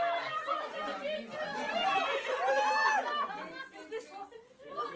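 Several people talking over one another: a crowd's chatter.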